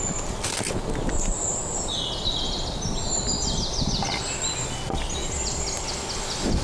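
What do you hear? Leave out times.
Hatchet chopping a branch on a wooden stump chopping block.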